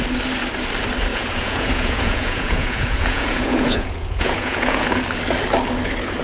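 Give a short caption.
Mountain bike riding fast down a dry dirt trail: tyres rumbling and crunching over the dirt, the bike rattling, and wind on the body-mounted camera's microphone.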